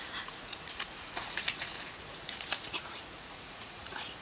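Glossy magazine cutouts and photos being handled and shuffled: a scatter of short paper crackles and rustles, clustered about a second in and again near three seconds.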